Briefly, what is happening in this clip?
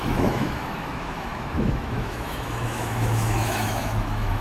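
Road traffic at a city intersection: cars driving past and engines running.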